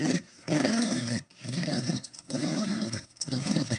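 Small dog growling in play while tugging on a fleece rope toy: a string of about five growls, each under a second long, with short gaps between.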